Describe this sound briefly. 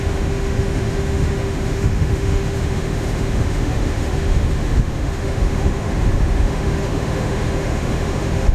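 An engine running steadily at idle: a low rumble with a constant hum that does not change.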